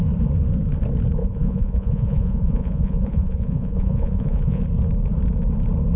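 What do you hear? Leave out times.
Steady low rumble of wind buffeting and tyre noise from a bicycle ridden off-road on a cyclocross course.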